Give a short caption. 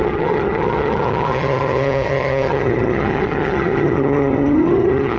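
Micro sprint car's engine heard onboard at racing speed.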